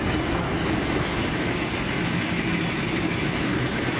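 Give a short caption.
Passenger train coaches rolling past along a station platform: a loud, steady rumble of wheels on the rails.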